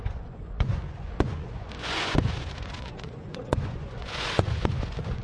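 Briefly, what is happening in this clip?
Aerial firework shells bursting in a temple-festival fireworks display: many sharp bangs in quick, irregular succession over a continuous low rumble.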